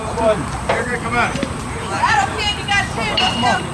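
Distant voices of players and onlookers calling out and chattering around a baseball field, with a couple of short sharp knocks, the louder one near the end.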